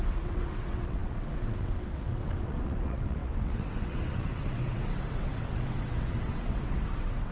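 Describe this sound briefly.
Busy street traffic at a road junction: vehicle engines running and passing, with a steady low engine hum under a continuous wash of road noise.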